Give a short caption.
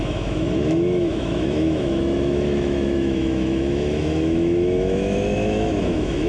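Vehicle engine running under way at a steady speed.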